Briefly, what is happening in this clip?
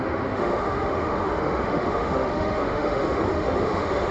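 Twin jet engines of a Boeing 737 running at low power on the ground: a steady whine over a low hum that grows gradually louder as the airliner moves off and taxis past.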